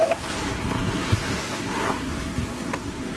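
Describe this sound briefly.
Wind buffeting the microphone over lapping sea water.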